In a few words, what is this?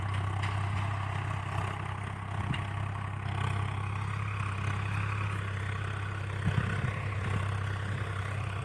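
tractor engine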